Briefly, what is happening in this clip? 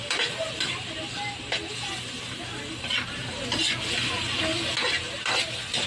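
Chicken pieces sizzling in a wok while a metal ladle stirs them. The ladle scrapes and clicks against the pan at irregular intervals over a steady frying hiss.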